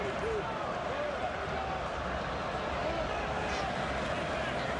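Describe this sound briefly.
Football stadium crowd noise: a steady roar of many voices talking and shouting at once.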